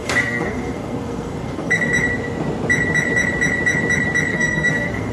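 Electric oven control panel beeping as its keypad buttons are pressed: a single beep about half a second in, another a little later, then a quick string of short beeps at about four a second as the bake temperature is stepped up to 400 degrees.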